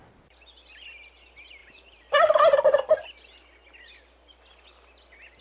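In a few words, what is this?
turkey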